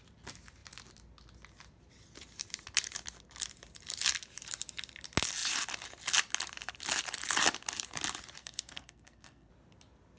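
Foil wrapper of a Panini Prizm football card pack crinkling and being torn open by hand, loudest in the middle stretch, with a sharp snap about five seconds in.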